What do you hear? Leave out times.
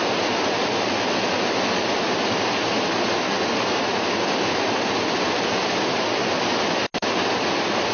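Large waterfall.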